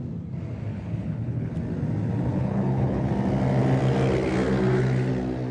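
Two motorcycles, one a scooter, accelerating hard down a drag strip and passing by. The engines grow louder to a peak about three and a half to four and a half seconds in, then fade as they pull away.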